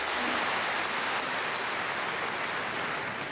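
A large concert-hall audience applauding: dense clapping breaks out at once and holds steady, easing slightly near the end.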